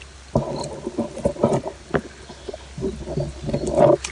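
Footsteps sloshing through a shallow stream, with irregular splashes and knocks; the loudest splash comes about four seconds in.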